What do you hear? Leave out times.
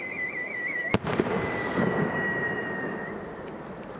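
Aerial firework shells bursting with sharp bangs and rolling echoes.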